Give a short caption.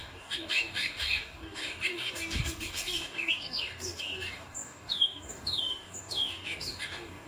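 Caged great-billed seed-finch (bicudo, twa-twa) singing: a single short note.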